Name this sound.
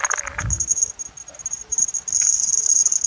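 insect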